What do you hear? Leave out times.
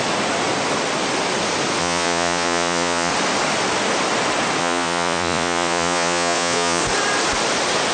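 Ocean surf on a sand beach: a steady, even rush of water noise.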